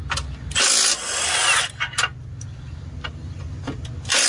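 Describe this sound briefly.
Hand socket ratchet working loose bolts on a transmission mount.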